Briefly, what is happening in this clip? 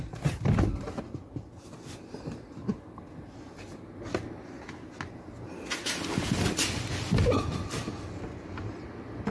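Nissan Tiida's plastic glovebox being refitted into the dashboard: scattered knocks, clicks and taps of plastic parts being pushed and snapped into place.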